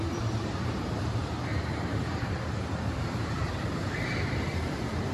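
Steady ambient hum and low rumble of a large shopping-mall hall, a constant wash of noise with no clear single source, with two faint short high tones about one and a half and four seconds in.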